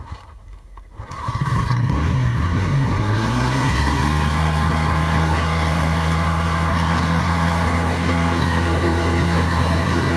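Small motorcycle engine kick-started: it catches about one and a half seconds in, revs unevenly for a couple of seconds, then settles into a steady fast idle.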